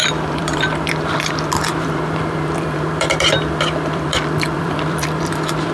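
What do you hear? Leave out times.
Metal spoon clinking and scraping against ceramic bowls in a few short clusters of sharp clicks, with chewing between them, over a steady low hum.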